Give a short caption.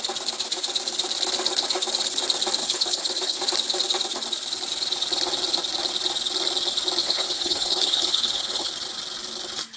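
Piercing saw cutting thin sheet metal held in a vise: a fast, steady, high rasping of the fine blade's strokes, broken by a few short pauses.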